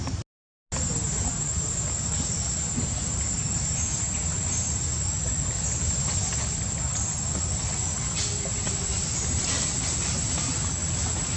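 Insects calling in a steady, high-pitched drone over a low rumble, with the sound briefly cutting out about half a second in.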